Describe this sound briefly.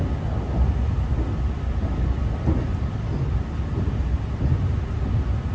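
Cabin noise inside a moving Northern Ireland Railways Class 3000 diesel multiple unit: a steady low rumble of the train running along the line.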